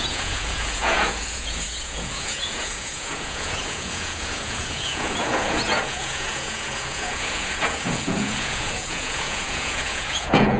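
Garden hose spray nozzle jetting water onto a cast iron barbecue burner and into a wheelbarrow of water: a steady hiss of spray with splashing. The jet is washing off rust loosened by a molasses-and-water soak.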